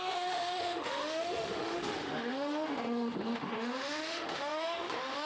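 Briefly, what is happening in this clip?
Single-turbo Toyota 2JZ straight-six in a BMW E36 drift car, revving up and falling back repeatedly under throttle while drifting. Sharp cracks from the anti-lag system come in between, over tyre squeal.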